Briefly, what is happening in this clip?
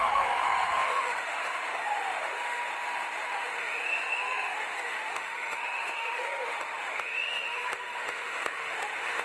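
Large audience applauding steadily after a speech.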